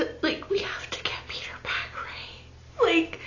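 A woman whispering in short, broken phrases that cannot be made out, her voice strained and tearful, with a faint steady low hum underneath.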